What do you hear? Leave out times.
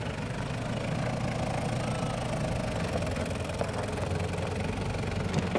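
Toyota Land Cruiser Prado 90 series engine running at low revs as the 4x4 crawls over rough ground, growing louder as it comes closer.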